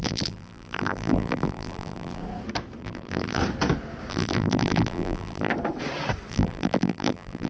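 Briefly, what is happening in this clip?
Handling noise on a plastic kayak: irregular clicks, knocks and rubbing as hands work the hatch latches and move a cooler livewell with its hose.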